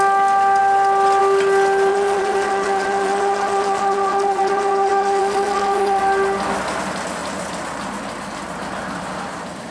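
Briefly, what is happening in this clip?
Steam locomotive hissing loudly as it releases steam, with steam whistle blasts.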